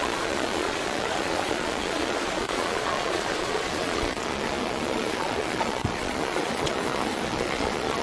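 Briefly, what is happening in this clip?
Stream water rushing steadily over rocks.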